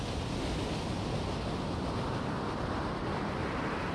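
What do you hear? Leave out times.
Surf breaking on a beach, with wind buffeting the microphone.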